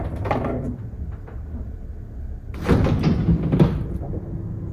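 Refrigerator door pulled open, then about three seconds in the plastic vegetable crisper drawer slid out on its runners, ending in a sharp knock as it reaches its stop.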